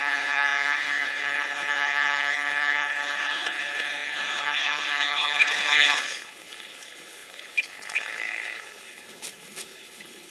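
Glow-fuel model airplane engine running at a steady, high, buzzing pitch in flight, stopping suddenly about six seconds in.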